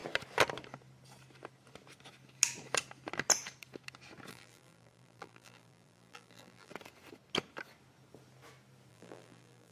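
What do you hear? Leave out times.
Scattered light clicks and knocks from hands handling the camera and tools, over a faint steady low hum.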